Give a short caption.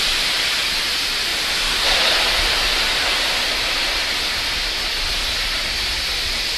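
Steady hiss from the pad of a Falcon 9 rocket, whose chilled liquid oxygen is venting as white vapour during final propellant loading, with a faint low rumble beneath.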